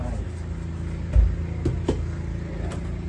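Steady low hum in a home kitchen, with a few light clicks and a dull thump a little under one and a half seconds in. Faint talk at the start.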